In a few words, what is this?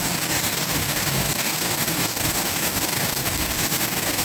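thunderstorm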